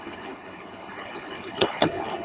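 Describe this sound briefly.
Computer mouse clicking.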